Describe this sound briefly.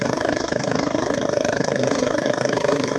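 Motorcycle engine of a passenger tricycle (motorcycle with sidecar) running steadily under way, heard from the sidecar.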